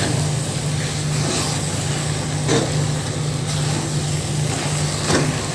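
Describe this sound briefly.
A metal spoon stirs tamarind and melting jaggery in a hot iron kadai over a low sizzle, with a few soft scraping strokes against the pan.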